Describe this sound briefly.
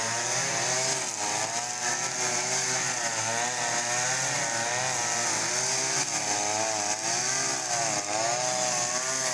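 Petrol brushcutter engine running at high revs while cutting long grass.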